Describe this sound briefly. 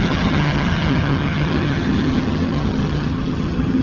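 Boeing 737-800's CFM56 jet engines heard as a distant low rumble, fading slightly as the airliner moves away on its landing.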